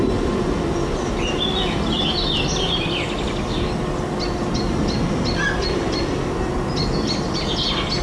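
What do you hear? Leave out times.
Birds chirping and singing, many short high calls scattered throughout, over a steady low background noise.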